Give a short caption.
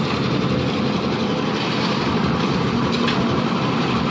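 Concrete mixer machine's engine running steadily, a constant low drone.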